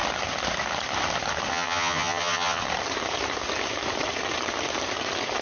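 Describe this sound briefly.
Heavy thunderstorm rain falling steadily, a dense, even hiss of countless drops.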